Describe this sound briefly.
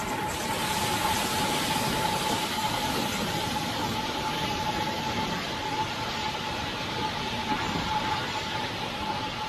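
John Deere combine corn head harvesting standing corn: a steady mechanical rush from the running header with one constant whine held throughout.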